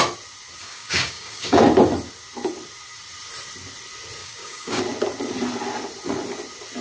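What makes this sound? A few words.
frying pan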